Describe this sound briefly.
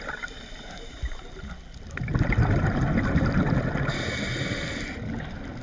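Scuba diver breathing through a Scubapro MK25/S600 regulator underwater.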